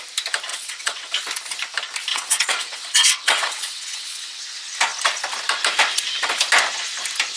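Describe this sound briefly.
Irregular light metal clicks, clinks and scrapes of a hand tool working on a driveshaft's universal joint at the differential yoke.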